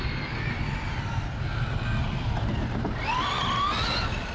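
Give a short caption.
Radio-controlled model car's motor revving up and down, a whine that rises and falls in pitch again and again as it speeds up and slows.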